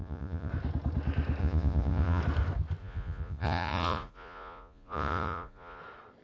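Dirt bike engine running with a rapid, even beat that swells and then fades out about two and a half seconds in. It is followed by three loud, breathy bursts of heavy breathing.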